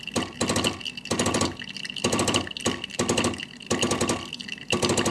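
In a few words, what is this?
espresso machine pump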